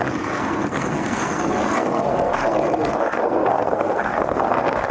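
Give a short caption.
Skateboard wheels rolling over plaza paving stones, a steady rolling noise.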